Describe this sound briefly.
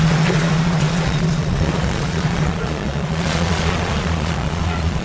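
A passenger ferry's engine running with a steady low hum as the boat comes into harbour.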